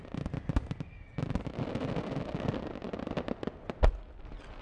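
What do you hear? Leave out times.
Aerial fireworks display: shells bursting overhead in dense volleys of booms and rapid crackling.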